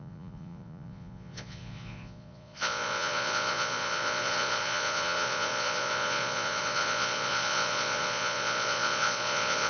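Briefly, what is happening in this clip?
Drill press running and boring into a walnut block.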